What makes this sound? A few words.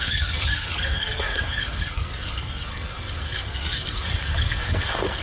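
fishing reel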